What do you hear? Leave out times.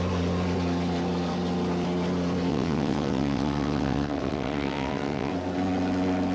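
SUPERFOGGER TH-160 thermal fogger's pulse-jet engine running with a loud, steady low drone while it sprays fog.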